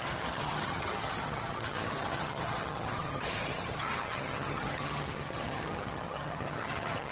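Badminton rackets hitting a shuttlecock in a rally, a string of sharp hits at uneven intervals, over steady hall chatter.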